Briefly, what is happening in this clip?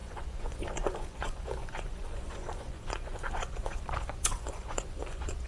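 Close-miked, wet chewing of a mouthful of spicy stir-fried pork with wide, chewy Chinese glass noodles: many quick, irregular mouth clicks and smacks.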